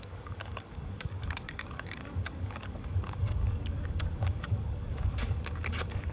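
Boiled crab shells cracking and crunching as they are broken open by hand and bitten: an irregular run of sharp clicks and snaps over a low steady rumble.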